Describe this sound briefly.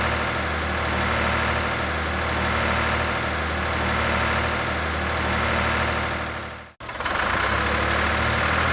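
Tractor engine running steadily at idle. The recording loops.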